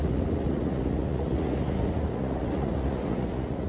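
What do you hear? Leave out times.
Ocean surf breaking and washing up on a beach.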